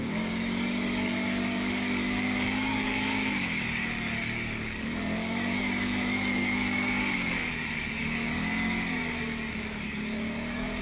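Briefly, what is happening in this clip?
Can-Am quad bike engine running under load.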